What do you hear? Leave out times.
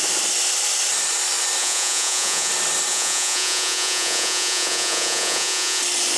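Cordless drill running steadily, drilling bolt holes through a widebody fender-flare panel on a car body.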